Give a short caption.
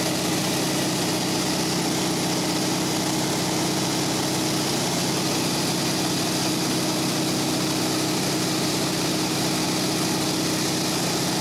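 De Havilland Beaver floatplane's engine and propeller droning steadily in flight, heard from inside the cabin, with an unchanging pitch and level.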